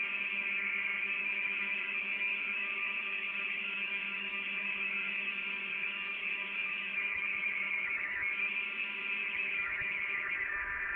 wind enery plant, Candal, Portugal, tower - windenergyTowerHydro
Hydrophone pressed on the tower of the machine.
Be careful with volume! The machine starts after 45 seconds!
19 July 2012, 16:50